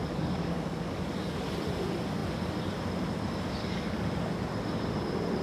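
Steady outdoor background rumble and hiss with no distinct events, over a faint, steady high whine.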